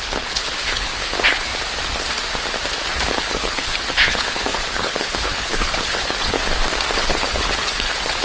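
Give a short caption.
Steady rain falling, with many individual drops striking surfaces close by.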